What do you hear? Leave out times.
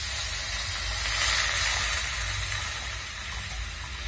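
Water poured into a hot wok of frying oil, hissing and sizzling as it hits the pan.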